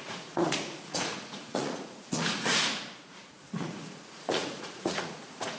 Inside & outside of new Buildings Under Construction, University Of Rijeka
Rijeka, Croatia, 25 October 2009